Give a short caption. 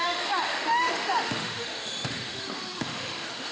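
Basketball being dribbled and bouncing on a hardwood gym floor during play, with shouting voices of players and spectators echoing in a large hall.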